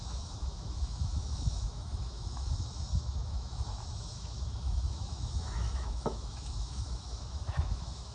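Steady high buzz of a summer insect chorus, over a low rumble, with a couple of faint ticks in the second half.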